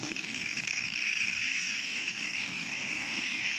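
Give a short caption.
Self-serve car wash pressure wand spraying coloured foam soap onto a truck's body panels: a steady, loud hiss of the spray.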